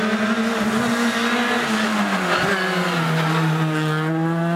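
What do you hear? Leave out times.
Rally car engines revving hard as one car after another drives through the stage. The engine note climbs and drops with each gear change and lift of the throttle, and sweeps up sharply a couple of times.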